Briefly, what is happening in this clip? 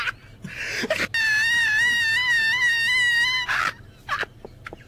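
A high-pitched voice wailing. Short rising yelps come first.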